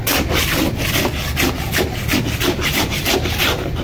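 Steel hand trowel scraping and spreading wet sand-cement mortar over a buried PVC pipe, in quick repeated strokes about four a second.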